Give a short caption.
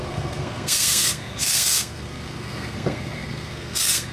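Steam iron with a hose-fed steam supply puffing jets of steam into a mink fur coat: about seven short hissing bursts.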